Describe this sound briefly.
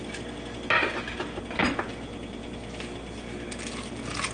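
A wooden spoon scrapes chopped garlic off a wooden cutting board into a clay pot with a few sharp knocks. Onions and garlic fry quietly in olive oil in the clay pot.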